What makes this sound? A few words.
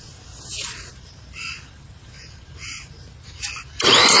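sewing machine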